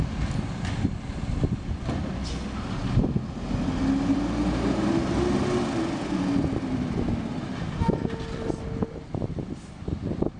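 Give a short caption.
Mack automated side-loader garbage truck running, its diesel engine steady.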